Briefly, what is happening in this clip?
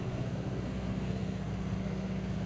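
Light aircraft's piston engine and propeller running steadily at power, heard from inside the cockpit, with a constant rush of air. The engine's pitch steps slightly up or down a few times as the throttle is adjusted.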